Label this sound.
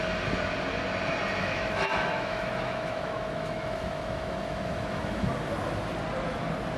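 street ambience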